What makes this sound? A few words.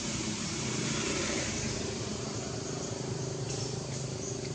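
engine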